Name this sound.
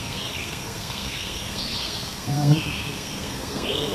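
animal chirping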